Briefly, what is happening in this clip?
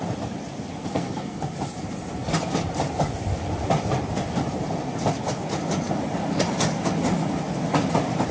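Train running along the track: a steady rumble with the clickety-clack of wheels over rail joints.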